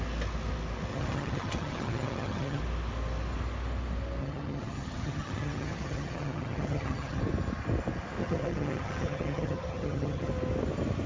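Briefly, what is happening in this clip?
Caterpillar E120B hydraulic excavator's diesel engine running steadily under load while it digs and swings.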